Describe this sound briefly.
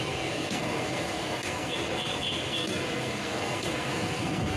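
Street-stall background.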